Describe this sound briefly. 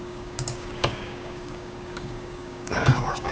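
Computer keyboard keys and mouse buttons clicking irregularly in quick clusters, over a steady faint hum.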